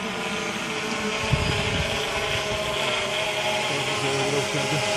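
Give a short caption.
Quadcopter drone's rotors buzzing steadily overhead: a chord of several whining tones that drift slightly in pitch as it flies.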